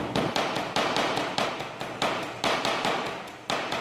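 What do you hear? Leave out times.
Kitchen knife rapidly chopping green onions on a plastic cutting board: quick, steady strikes of the blade on the board, mincing the scallions fine.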